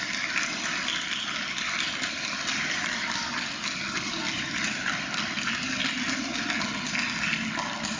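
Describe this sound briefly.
Audience applauding: a dense, continuous patter of many hands clapping.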